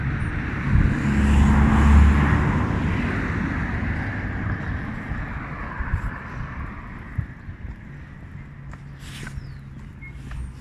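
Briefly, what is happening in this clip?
A motor vehicle passing on the street.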